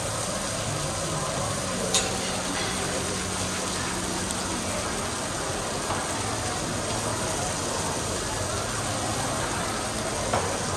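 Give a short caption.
Meat slices sizzling on a teppanyaki hot plate, a steady hiss.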